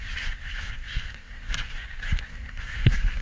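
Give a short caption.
Footsteps swishing and scraping through deep powder snow, with a few dull thumps as feet come down.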